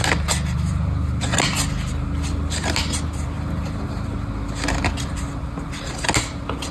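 Topps baseball cards being handled and flipped one at a time: a handful of short, sharp card-stock flicks spaced a second or so apart, over a faint low hum.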